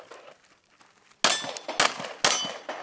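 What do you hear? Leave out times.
Rapid strings of 9mm pistol shots from a Glock 34, with steel targets clanging and ringing when hit.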